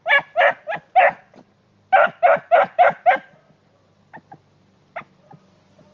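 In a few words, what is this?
dog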